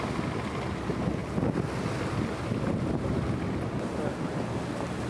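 Strong wind buffeting the microphone over the steady rush of choppy sea breaking along the hull of a three-masted barque under sail.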